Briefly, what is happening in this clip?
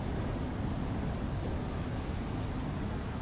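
Steady traffic noise on a wet city avenue: a loud, even rumble of passing cars with tyre hiss from the wet road.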